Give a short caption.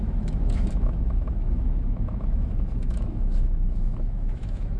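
A car driving along a paved road, heard from inside the cabin: a steady low rumble of engine and tyres, with a few light clicks.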